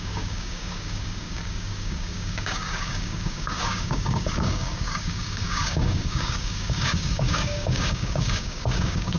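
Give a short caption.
Butter, onion and flour sizzling gently in a non-stick skillet as the flour cooks into a roux.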